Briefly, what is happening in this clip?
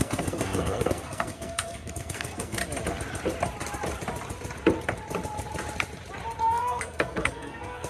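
Paintball markers firing in fast strings, a dense rattle of shots, with players' voices shouting over it.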